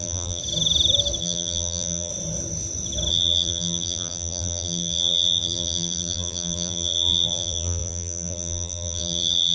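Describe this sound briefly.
Night insect chorus.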